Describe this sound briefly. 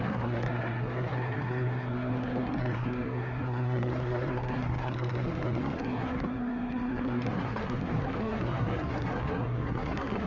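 RC foam plane's motor and propeller running, heard loud and close on a camera mounted on the plane, with heavy wind rush on the microphone. The steady hum drops out briefly a few times.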